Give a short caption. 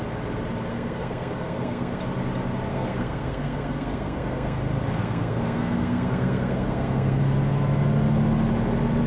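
Setra S 415 NF city bus's diesel engine and ZF gearbox under way.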